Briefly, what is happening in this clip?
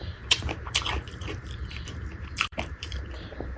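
A person chewing a mouthful of beef curry, with irregular mouth clicks and smacks, over a low steady hum.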